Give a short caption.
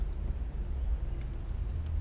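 Steady low rumble of outdoor background noise, with no clear events.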